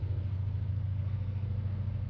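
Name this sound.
boat engine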